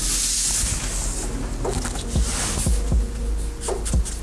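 Felt-tip marker drawing on paper: a longer stroke in the first second, then a string of short quick strokes and light taps.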